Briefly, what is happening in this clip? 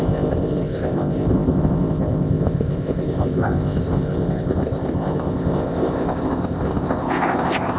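Wind buffeting the microphone on a moving motorcycle: a steady, loud low rush that drowns out any clear engine note.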